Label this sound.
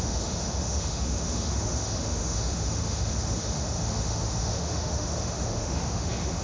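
diesel locomotive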